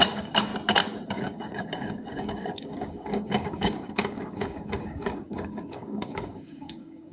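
Handling clatter of a lock cylinder being fitted into a 3D-printed plastic holder and set into a bench vice: a run of irregular small clicks and knocks of plastic and metal, dense at first and thinning out over the last couple of seconds.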